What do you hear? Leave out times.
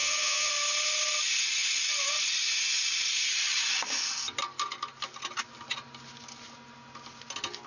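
Drill press driving an annular cutter through the wall of a steel square tube, the cut making a loud steady hiss with a wavering squeal.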